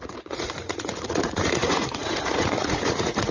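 A brown paper bag crinkling and rustling in the hands as it is handled. It starts about half a second in and goes on as a dense crackle.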